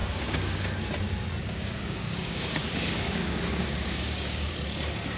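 Steady low rumble of road traffic, with a small handheld battery milk frother whirring in a jug of milk.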